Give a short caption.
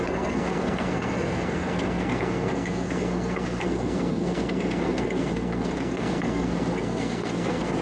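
Running sound of a 15-inch gauge miniature railway heard from a carriage: a steady rumble and rattle of the wheels on the track, with a low hum and scattered clicks over the rail joints.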